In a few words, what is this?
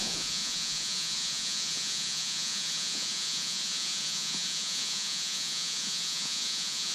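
hiss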